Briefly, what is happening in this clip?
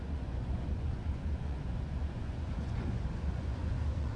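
Steady rushing noise of wind on the microphone mixed with river water, with a constant low rumble.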